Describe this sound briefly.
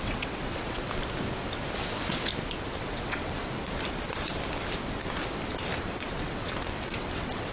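A cat chewing raw lamb liver, close up.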